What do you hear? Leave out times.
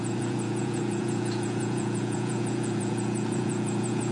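Helisport CH-7 Kompress ultralight helicopter running on the ground at a constant speed, engine and rotor holding one steady note with a fast, even flutter high in the sound.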